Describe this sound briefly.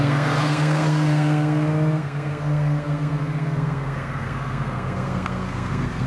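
Several cars driving past at speed, their engines loud as they come close.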